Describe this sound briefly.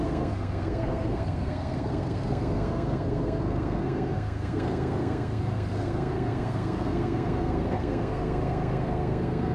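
Go-kart engine running steadily under throttle, heard from the driver's seat, its pitch wavering a little as the kart drives around the track.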